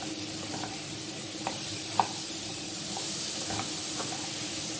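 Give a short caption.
Long beans, tomato and potato sizzling steadily in oil in a nonstick wok while a wooden spatula stirs and scrapes them.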